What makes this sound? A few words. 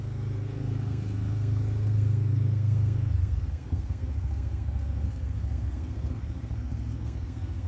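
rain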